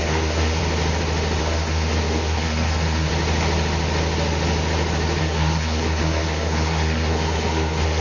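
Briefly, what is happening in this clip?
Sawmill machinery running with a steady, unchanging low drone.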